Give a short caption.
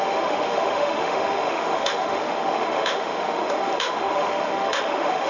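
Hand hammer striking a red-hot steel bolt on an anvil, drawing out a taper.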